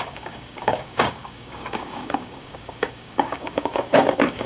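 Light handling noises from a small cardboard box and its paper insert being turned over in the hands: scattered taps and rustles, coming thicker and louder near the end.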